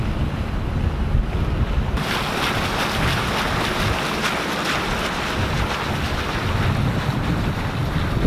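Wind buffeting the microphone on a moving sailboat; about two seconds in, a loud, even rushing hiss of water streaming and splashing past the bow joins it.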